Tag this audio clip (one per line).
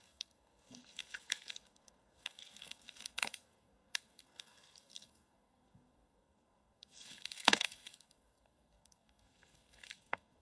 bark
bass
branch
cracking
fallen
leaves
stepping
tree
twig
wood